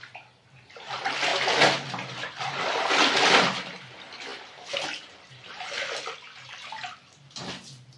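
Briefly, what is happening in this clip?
Soapy water sloshing and splashing in a plastic washtub as clothes are scrubbed and wrung by hand and lifted out, water streaming off them.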